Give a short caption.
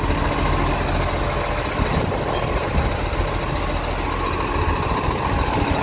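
Side-loading garbage truck running at a steady engine note while its hydraulic arm grabs, lifts and tips a kerbside bin. There are a few clunks of the bin and arm.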